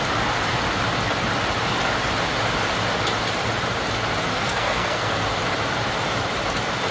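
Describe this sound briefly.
Heavy rain falling in a steady downpour on trees and rooftops, an even hiss that neither builds nor eases.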